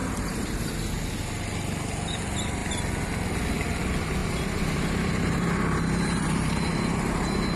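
Steady outdoor rumble of road traffic. A vehicle's low hum grows louder about five seconds in and eases off near the end.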